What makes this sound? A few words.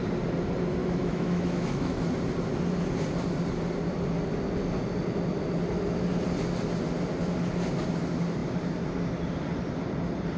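subway train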